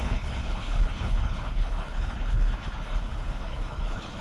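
Motorcycle riding at speed, heard from the rider's own bike: a steady mix of engine and wind noise on the microphone.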